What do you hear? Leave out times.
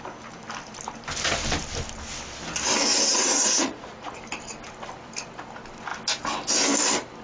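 Noodles slurped up close to the microphone: about five long, loud slurps of jjajangmyeon.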